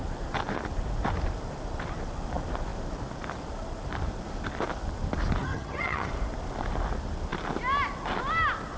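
Footsteps crunching in packed snow at a steady walking pace, about two steps a second. A few short, high calls that rise and fall can be heard in the distance in the second half.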